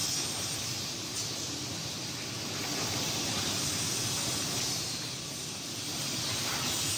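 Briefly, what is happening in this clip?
High-frequency panel-gluing machine and its automatic feeding table running: a steady, loud mechanical drone with a hiss, easing off briefly a few times.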